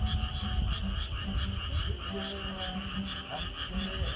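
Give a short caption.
Chorus of many frogs calling at night: a dense, fast-pulsing trill that runs on steadily.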